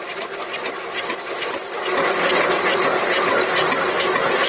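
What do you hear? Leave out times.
CNC vertical lathe turning a steel flange, its running and cutting noise carrying a steady high-pitched whine.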